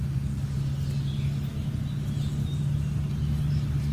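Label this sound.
motor hum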